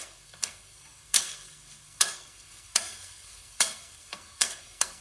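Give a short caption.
A metal spatula scrapes and knocks against a metal wok in quick, irregular strokes as pork is stir-fried, over the steady sizzle of frying oil.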